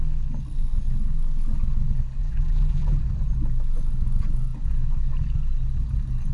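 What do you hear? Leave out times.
A boat's outboard motor idling, a steady low rumble.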